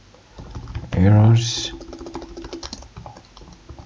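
Computer keyboard typing: a run of quick, uneven keystrokes starting about half a second in.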